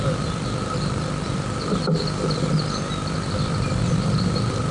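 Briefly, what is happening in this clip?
Blue tits calling inside a nest box.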